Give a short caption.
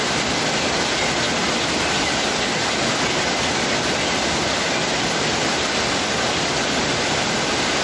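A river in flood rushing over rocks: steady, even noise of fast, muddy water, the river swollen over its banks by torrential rain.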